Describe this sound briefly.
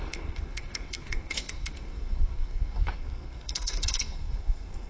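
Small clicks, clinks and rattles of muzzle-loading gear being handled as a black-powder pistol is charged: a powder tube and funnel knocking against the barrel.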